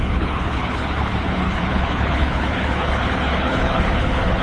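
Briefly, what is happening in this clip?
The diesel engine of a John Deere 9560R four-wheel-drive tractor running steadily under heavy load, pulling a ten-furrow Kuhn Vari-Challenger reversible plough through the soil.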